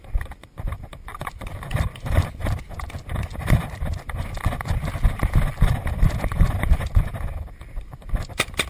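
Scuffing footsteps and thumps of gear knocking against a head-mounted camera as a paintball player moves along a wall, then near the end a rapid burst of about nine paintball marker shots, roughly eight a second.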